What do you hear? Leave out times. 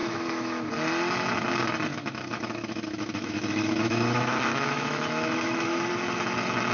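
Suzuki Jimny's engine revving hard and easing off again and again as the 4x4 struggles through deep mud.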